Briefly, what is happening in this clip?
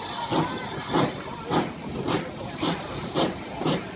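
GWR Manor class two-cylinder 4-6-0 steam locomotive pulling away from a stand: a steady hiss of steam.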